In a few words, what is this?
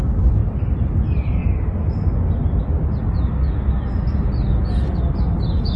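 cat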